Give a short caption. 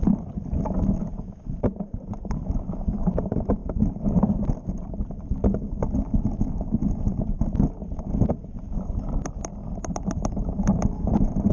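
Mountain bike rattling over a rough trail on a fast descent: a dense, irregular run of knocks and clatters over a steady low rumble.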